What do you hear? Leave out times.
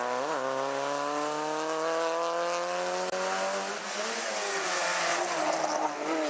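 Hillclimb race cars driven hard through a bend one after another, engines revving with the pitch climbing through each gear and dropping sharply at every shift, with some tyre squeal.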